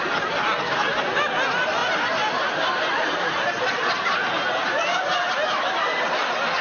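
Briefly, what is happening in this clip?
Studio audience laughing: many voices at once in one long, steady spell of laughter.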